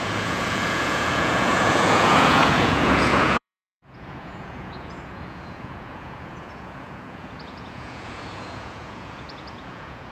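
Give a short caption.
Street traffic.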